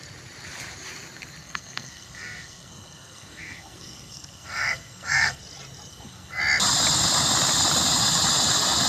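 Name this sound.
gas stove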